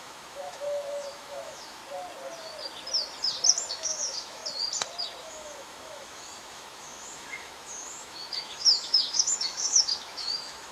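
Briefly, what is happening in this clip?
Garden birds singing in clusters of short, high twittering phrases, with a single rising whistle.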